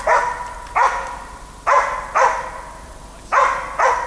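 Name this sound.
dog, rifle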